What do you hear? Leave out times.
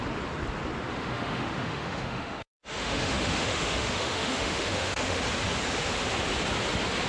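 Waterfall pouring down a rocky gully into a plunge pool: a steady, loud rush of falling water.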